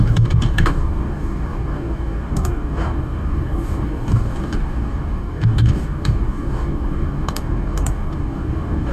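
Computer keyboard being typed on in short, irregular bursts of a few keystrokes, with pauses of a second or two between them.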